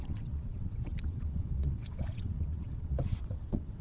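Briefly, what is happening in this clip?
Steady rumble of wind on the microphone, with scattered short splashes and clicks as a small hooked fish thrashes at the surface and is lifted up to the canoe.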